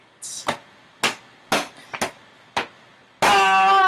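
Six sharp knocks, roughly half a second apart, then a boy's loud held yell about three and a half seconds in.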